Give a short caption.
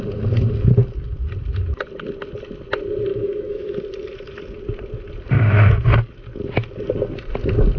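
Underwater sound heard through an action camera's housing.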